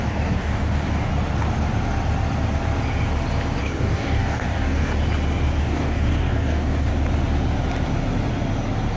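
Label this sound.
car engine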